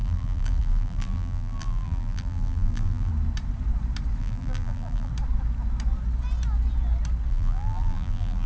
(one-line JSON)
{"title": "At a distance", "date": "2017-12-09 14:10:00", "description": "A rare event, the foreground is silent and from across a distance, from the periphery, the sounds travel over to me...very clear echoes can be heard criss-crossing the auditorium.", "latitude": "37.89", "longitude": "126.74", "altitude": "10", "timezone": "Asia/Seoul"}